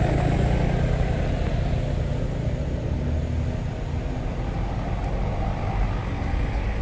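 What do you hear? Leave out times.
Diesel truck engines running in a queue, a steady low rumble.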